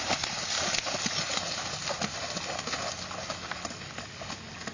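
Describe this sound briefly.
Feet running and splashing through shallow floodwater on grass while a canoe is shoved along, a fast irregular patter of splashes.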